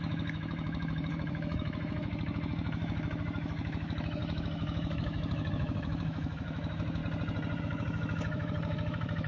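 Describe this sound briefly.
Single-cylinder diesel engine of a two-wheel hand tractor running steadily under load as it drags a moldboard plough through flooded paddy mud, with a fast, even beat of firing pulses.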